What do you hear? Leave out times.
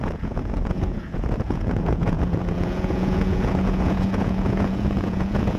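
A front-wheel-drive dirt track race car's engine, heard from inside the cockpit, running hard down the straights.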